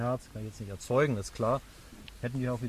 reverb chamber, anechoic chamber at Tech Uni